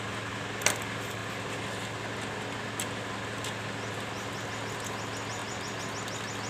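Small metal clicks and taps from a pocket multitool and a small screw as the screw is driven by hand into a plastic steamer handle. One sharp click comes about half a second in, and a run of quick, faint squeaks follows in the second half as the screw turns. A steady background hum runs underneath.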